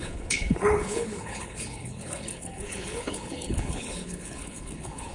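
A small dog's few faint short whines over quiet street sound, with a few soft footstep thumps on the concrete sidewalk.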